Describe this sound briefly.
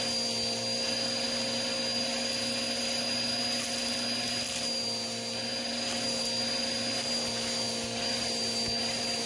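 Vacuum cleaner running steadily: a continuous rush of air with a steady high motor whine.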